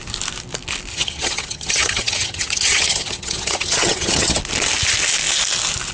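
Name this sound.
foil wrapper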